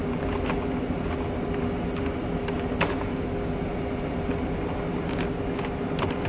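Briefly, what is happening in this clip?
Slow hunt-and-peck typing on a backlit computer keyboard.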